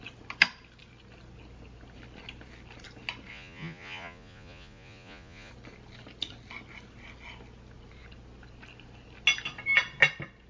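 Knife and fork cutting a cooked steak on a plate: quiet scraping and scattered small clicks of the cutlery against the plate. A few sharper clinks come near the end.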